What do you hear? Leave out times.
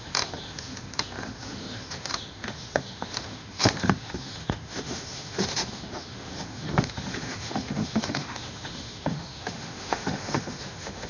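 Large cardboard shipping box being handled and opened by hand: irregular scrapes, rustles and sharp knocks of cardboard as flaps and lid are pulled and the box is shifted.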